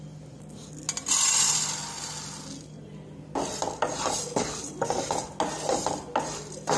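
Spatula stirring and scraping urad dal as it dry-roasts in a nonstick kadai: repeated quick clicks and scrapes against the pan from about three and a half seconds in. A brief hiss comes about one and a half seconds in.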